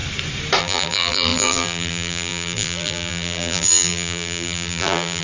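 Steel kitchen utensils clinking: a few light clinks and scrapes about one to two seconds in, then a sharper ringing clink about four seconds in.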